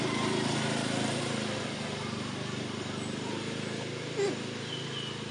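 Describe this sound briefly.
A steady low motor hum, like an engine running.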